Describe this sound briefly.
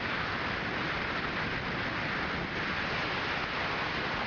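Loud, steady wind rush buffeting the microphone of an action camera mounted on a Honda CB600F Hornet motorcycle riding at road speed.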